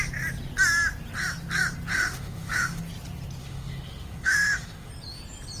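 American crow cawing: a quick run of six harsh caws, then one more after a short pause. These are calls the uploader takes as a sign that there is a lot of food around.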